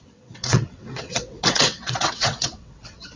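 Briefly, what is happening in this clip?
Typing on a computer keyboard: irregular clusters of key clicks with short pauses between them.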